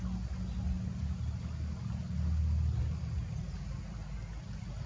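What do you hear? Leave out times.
A steady low rumble with an even hiss throughout, with a few faint, short bee-eater calls now and then.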